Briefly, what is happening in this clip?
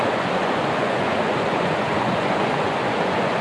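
Steady, even rushing noise that holds unchanged throughout, with no distinct events in it.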